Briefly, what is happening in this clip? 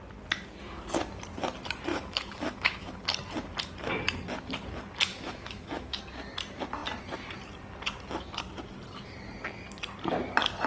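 Close-up chewing and crunching of a mouthful of rice and curry eaten by hand, with many irregular crisp clicks and mouth smacks.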